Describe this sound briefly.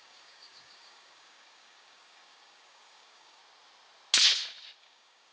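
A single .223 Remington rifle shot, fired with a hand-loaded 55-grain round.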